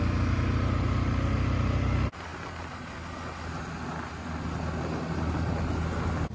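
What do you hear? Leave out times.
ATV engine running steadily while riding down a dirt trail.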